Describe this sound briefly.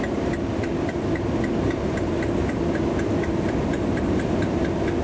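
Diesel locomotive engine idling steadily.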